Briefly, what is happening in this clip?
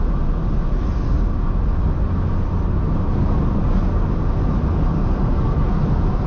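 Car driving along: steady low engine and road rumble.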